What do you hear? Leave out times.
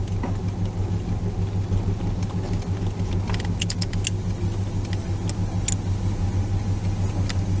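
Old car's engine running with a steady low hum, heard from inside the cab while driving a bumpy dirt track, with frequent light clicks and rattles throughout.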